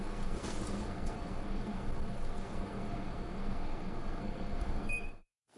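A noisy room air conditioner running: a loud, steady whir over a low hum with a thin steady whine. There is a short beep just after five seconds, and then it cuts off suddenly.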